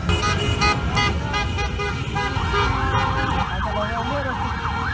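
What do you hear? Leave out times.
Car horns honking in short repeated beeps over traffic noise.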